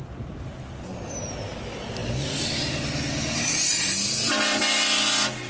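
A Duramax diesel pickup drives past, and about a second before the end it sounds a short blast of its onboard-air train horns, a loud chord lasting about a second that cuts off suddenly.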